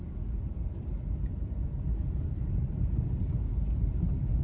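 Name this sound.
car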